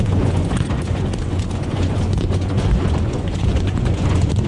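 Loud steady rush of wind and water spray over the low, constant drone of a fishing boat's engine, with scattered small clicks and knocks throughout.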